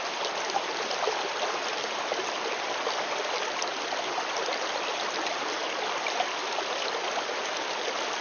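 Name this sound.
stream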